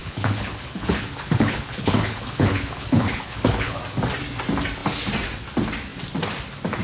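Footsteps on a wooden floor at a steady walking pace, about two steps a second.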